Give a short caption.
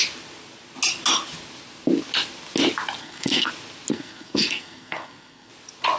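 Scattered small clicks, taps and rustles of a person moving about a room, switching off lamps and handling things.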